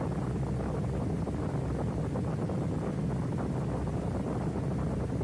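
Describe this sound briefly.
Badland F3 ultralight's engine and propeller running steadily on the ground, with wind buffeting the microphone.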